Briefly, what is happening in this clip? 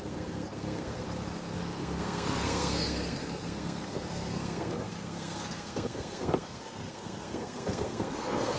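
Engine and road noise from a moving road vehicle, the engine's pitch slowly rising and falling with speed, with other traffic going by.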